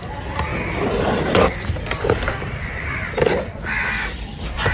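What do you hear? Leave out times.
Cardboard box being opened by hand: packing tape peeled off and flaps pulled back.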